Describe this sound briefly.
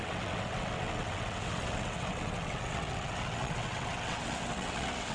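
Amar Toka chaff cutter running steadily as dry stalks are fed in by hand and chopped, over the steady hum of the tractor engine driving it.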